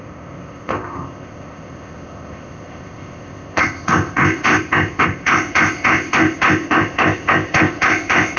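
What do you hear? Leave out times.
Arc welding on a broken bush hog (rotary cutter).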